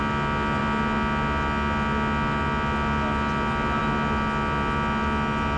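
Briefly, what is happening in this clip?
Jet airliner cabin noise in cruise: a steady engine and airflow drone carrying many steady whining tones.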